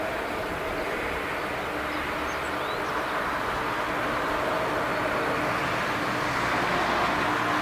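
Boeing 777-300ER's twin GE90-115B turbofans at takeoff power on the takeoff roll: a steady jet roar with a low hum under it, growing slightly louder in the second half.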